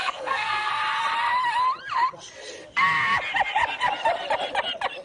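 A man laughing hard in long, high-pitched held cries, with a short break about halfway through and choppier bursts of laughter after it.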